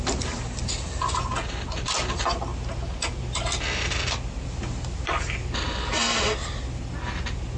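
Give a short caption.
Scattered small clicks and knocks of brass cartridge cases and metal reloading tools being handled at a bench press, with a couple of brief rustles, over a steady low hum.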